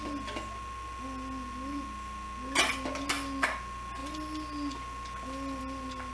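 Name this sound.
baby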